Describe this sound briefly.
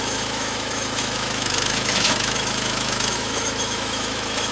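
Battery-electric rail clip applicator machine at work, driving steel elastic rail clips home onto the rail.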